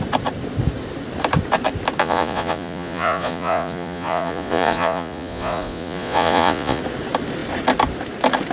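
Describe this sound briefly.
A screwdriver backing a screw out of a flat tubeless car tyre's tread: irregular scrapes and clicks of the tool and screw working in the rubber, with a few sharper knocks.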